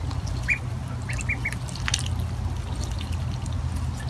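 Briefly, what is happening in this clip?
Ducklings peeping in many short, high calls, scattered irregularly, as they feed together, over a steady low rumble.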